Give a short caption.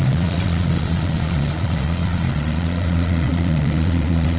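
BMP-1 infantry fighting vehicle's UTD-20 V6 diesel engine running as the tracked vehicle drives past.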